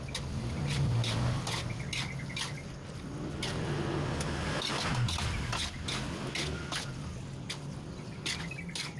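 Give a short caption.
Metal spatula clinking and scraping against an aluminium wok in many quick strokes as spaghetti is stirred and tossed through a wet sauce.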